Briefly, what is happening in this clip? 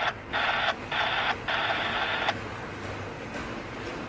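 Double-stack container cars of a freight train rolling past with steady wheel-on-rail noise and a few faint clicks.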